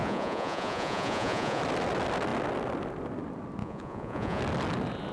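Loud wind buffeting the microphone of a camera held out in the airflow during a tandem paraglider flight. It eases a little a bit after three seconds, then picks up again.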